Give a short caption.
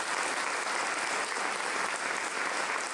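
Church congregation applauding steadily, a dense, even clapping.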